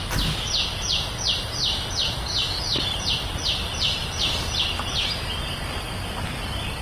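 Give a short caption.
Insects calling in a forest.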